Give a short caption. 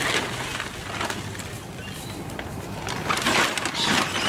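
Dry sugarcane mulch rustling and crackling as handfuls are pulled from its bag and pressed down around strawberry plants in a foam box.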